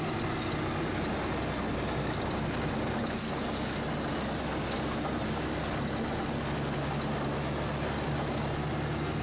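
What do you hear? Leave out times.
A Ford L9000 plow truck's diesel engine running steadily under load, heard from inside the cab. Over it runs a constant rushing noise from the plow and wing pushing snow.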